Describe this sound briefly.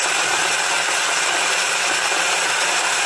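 Oudisstech (Mamicooker) cordless rechargeable blade coffee grinder running, its stainless steel blade grinding coffee: a steady motor whir.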